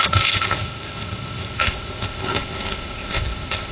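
A few sharp little clicks and taps from hands handling the gimbal's small parts, the loudest about a quarter of a second in and fainter ones scattered after it.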